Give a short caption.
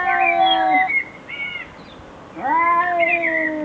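Two cats in a face-off trading long, drawn-out yowls, a threat display. There are three long, wavering howls, each slowly falling in pitch, with a short cry between the first two.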